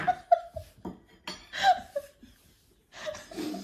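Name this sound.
laughter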